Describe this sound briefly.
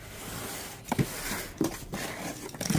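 Packaging and boxed items being handled while a box is unpacked: rustling and scraping.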